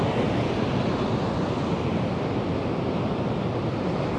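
Cascading waterfall on a mountain creek, falling water rushing steadily and evenly.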